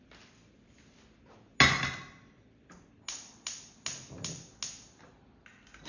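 A stainless-steel pressure cooker set down on a gas hob's grate with one loud metallic clank. A few seconds later the burner's spark igniter clicks five times in quick succession, about two and a half clicks a second, as the gas is lit.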